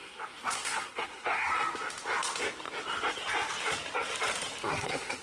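Belgian Malinois giving short high whines, among scattered sharp clicks and scrapes.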